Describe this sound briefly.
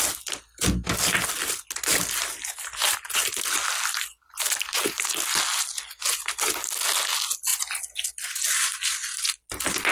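Hands folding, pressing and squeezing glossy slime, with trapped air crackling and popping in quick irregular clicks.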